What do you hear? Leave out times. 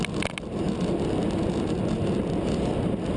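Steady rush of wind across the microphone of a handlebar-mounted camera, mixed with road-bike tyre noise on asphalt, as the bike rides at race speed.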